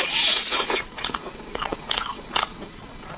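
A person biting and chewing braised pork off a large bone: a loud bite at the start, then chewing with scattered small clicks and one sharper click a little before the end.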